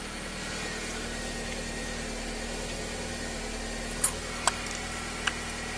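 2010 Honda Civic's four-cylinder engine idling steadily, heard from inside the cabin with the air-conditioning running; a healthy, even idle on fresh oil that the mechanic calls sounding good. A few faint clicks come about three and a half and four and a half seconds in.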